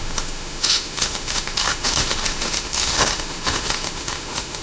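A trading-card pack's wrapper being torn open and crinkled: a faint run of crackling rustles lasting about three seconds, starting a little over half a second in.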